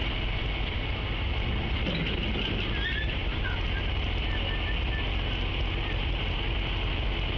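Steady loud noise from a freight train of covered wagons: a constant low rumble with a hiss over it, and a few faint short squeaks in the middle.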